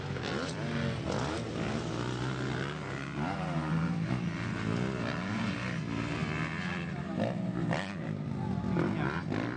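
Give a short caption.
Motocross dirt bikes' engines revving, their pitch rising and falling repeatedly as the riders work the throttle over the track's jumps.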